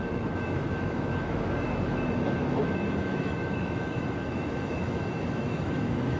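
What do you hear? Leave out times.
Train rolling along the track: a steady noise of railcars on the rails, with a thin high whine held over it.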